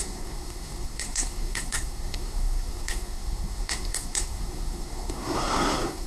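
Plastic buttons on an Aspire Rhea X vape mod clicking as its modes are stepped through: about a dozen sharp clicks, several in quick pairs. A soft breath follows about five and a half seconds in.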